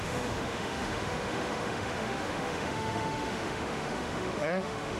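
Heavy sea surf breaking and washing over rocks below the cliffs, a steady loud rushing noise. About four and a half seconds in, a short rising cry sounds over it.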